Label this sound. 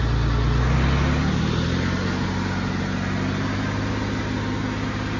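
diesel engine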